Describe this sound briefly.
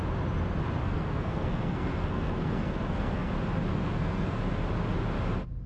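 Bugatti Chiron Super Sport's quad-turbo W16 engine and the Rimac Nevera at a drag-race start line: engine note held at raised revs, stepping up and down.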